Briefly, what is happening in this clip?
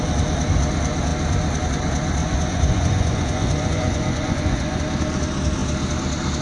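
Chevy C1500 pickup's engine idling steadily.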